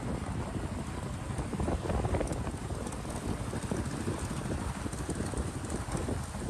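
Wind buffeting the microphone on a moving motorcycle, with engine and road noise underneath: a loud, dense, steady rush.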